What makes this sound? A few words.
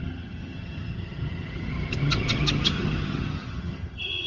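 calls and vehicle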